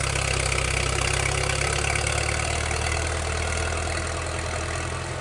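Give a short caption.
Cat D4C crawler dozer's diesel engine running steadily.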